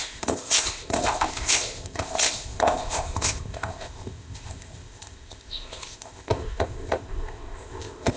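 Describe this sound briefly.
Watermelon rind cracking and being torn off by hand.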